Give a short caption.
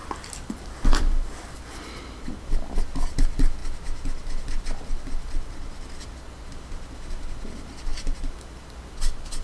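Soft, irregular strokes of a drawing tool rubbing and scratching on paper, with a few sharp taps.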